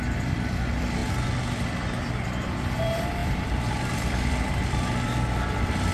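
Street traffic dominated by the steady low rumble of a large vehicle's engine running close to the microphone.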